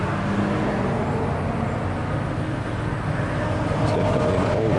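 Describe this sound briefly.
Road traffic noise.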